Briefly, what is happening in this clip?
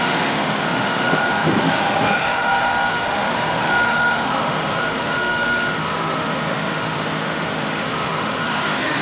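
John Deere 316 garden tractor's twin-cylinder engine running steadily under load as it pulls a Brinly moldboard plow through the soil. It grows louder as the tractor draws near.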